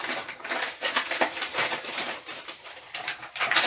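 A paper slip being folded and handled, crackling and rustling in quick irregular bursts.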